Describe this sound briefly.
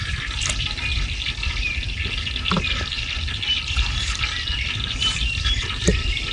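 Cleaver knocking on a wooden chopping board now and then while raw chicken drumsticks are cut.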